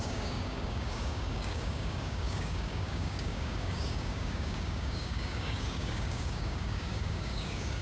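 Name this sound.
birds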